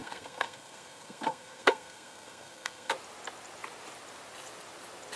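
A small motorbike engine cuts off right at the start. Then come about eight sharp clicks and taps at irregular intervals over a faint outdoor hiss, the loudest about two seconds in.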